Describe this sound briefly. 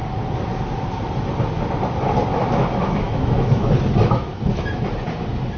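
Siemens C651 metro train car running along the track, heard from inside the carriage.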